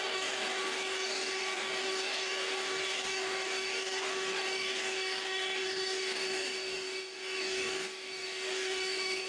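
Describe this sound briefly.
Dirt Devil AccuCharge BD10045RED cordless hand vacuum running steadily with a constant whine.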